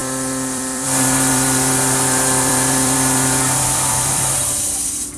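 Tormach CNC mill spindle running with a steady whine as a half-inch chamfer mill cuts aluminium, over a hiss of coolant mist spray. The hiss gets louder about half a second in, and the whine and hiss die away near the end as the tool lifts clear of the finished part.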